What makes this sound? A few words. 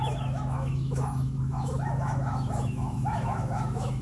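puppy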